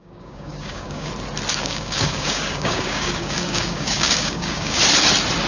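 Kanjivaram silk saree rustling as it is handled and spread out by hand, with a sharp click about one and a half seconds in and louder swishes near the end.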